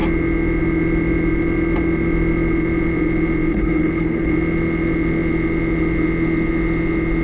Sound effects > Objects / House appliances
MACHAppl-Blue Snowball Microphone Frigidaire Mini Fridge Or Cooler, Turn On, Run, Off Nicholas Judy TDC
A Frigidaire mini fridge or cooler turning on, running and turning off.
Blue-brand, cooler, run, frigidaire, Blue-Snowball, mini-fridge, turn-on, turn-off